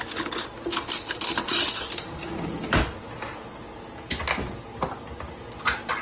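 Quick run of sharp clicks and taps, then single sharp clicks about a second apart: a metal can of cherry pie filling being handled and opened at the counter.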